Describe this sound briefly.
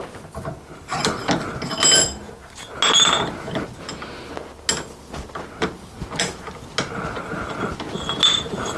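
Metal clinks and knocks as a small cast steam-engine cover plate and steel hand tools are handled in a bench vice, with scattered sharp ringing taps.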